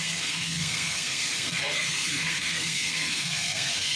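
Freshly added tomato slices sizzling loudly in hot oil in a kadai while they are stirred with a metal spatula.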